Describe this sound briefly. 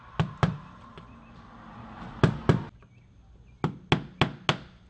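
Flathead screwdriver used as a chisel in a wooden door jamb, knocking and chipping out wood to enlarge the recess for a deadbolt strike plate: about nine sharp knocks in small irregular groups.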